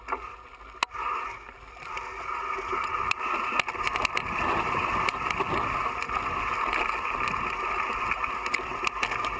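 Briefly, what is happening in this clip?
Mountain bike riding over a loose, rocky trail, heard from a handlebar-mounted camera.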